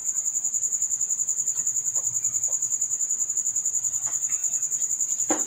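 A cricket chirping: a steady high-pitched trill in rapid, even pulses that keeps going without a break.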